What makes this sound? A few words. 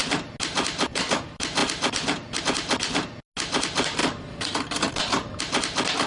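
typewriter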